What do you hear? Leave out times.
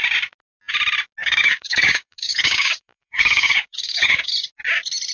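Raccoon calls.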